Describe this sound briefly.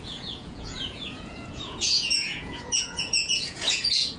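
Small birds chirping in short, high, repeated calls.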